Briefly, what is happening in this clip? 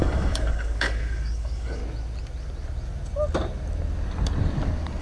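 Motorcycle engine running at low speed as the bike rolls slowly over dirt and pulls up to park: a steady low rumble with a few short sharp clicks.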